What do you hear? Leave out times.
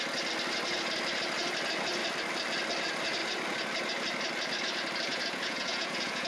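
Lucas Mill 618 sawmill running steadily, its engine driving the blade through a right-angle gearbox that makes a lot of noise. The gears have a lot of lash, and the owner is unsure whether this means the gearbox needs a rebuild or is normal.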